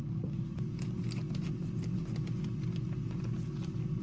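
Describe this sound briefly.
Air fryer running with a steady low rumbling hum while it preheats, under the crinkle of the plastic bag of frozen chicken being opened.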